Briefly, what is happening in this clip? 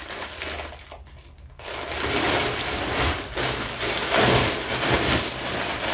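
Clear plastic wrapping crinkling and rustling as an item is handled and pulled from it.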